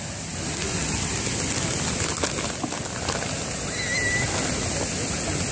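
Large park fountain spraying, a steady rush of falling water, with a few light rustles near the middle.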